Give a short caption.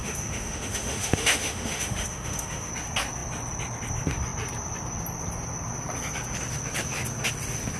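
A wolfdog and a pitbull puppy panting as they sniff and play, with scattered clicks and scuffs from their movement. A steady high-pitched tone and a low hum sit underneath.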